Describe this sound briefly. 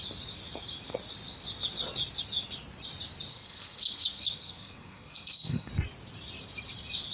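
Birdsong.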